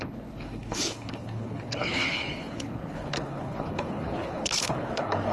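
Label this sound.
hand tool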